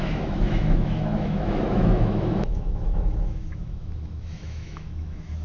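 Leitner gondola cable car heard from inside the cabin as it runs through the station: a loud, dense rumble for about three seconds. Then there is a sharp click and the noise falls to a quieter, steadier low rumble as the cabin runs out on the cable.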